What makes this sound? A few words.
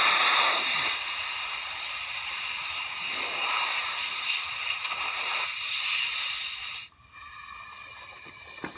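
compressed air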